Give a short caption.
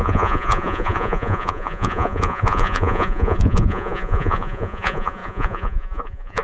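Wedge sidewalk snow plow running along a track through snow: its wheels and blade rumble continuously and knock and rattle in sharp irregular clicks as it jolts over the ties, the rumble rising and falling in rough surges.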